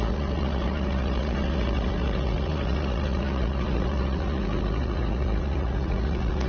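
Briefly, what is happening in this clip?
A boat's engine running steadily under way, a constant low drone with a steady hum, over the rush of water along the hull.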